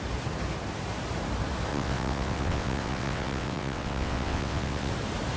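Sea surf washing onto a sandy beach in a steady rush of noise, with wind gusting across the microphone; the wash swells slightly about one and a half seconds in.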